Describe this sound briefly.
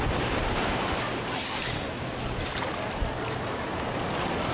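Shallow surf washing around the feet, with wind on the microphone.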